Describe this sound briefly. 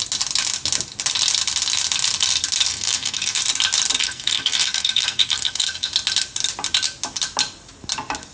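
Mustard seeds crackling and popping in hot mustard oil in a kadai, a sign the oil is hot enough for the tempering.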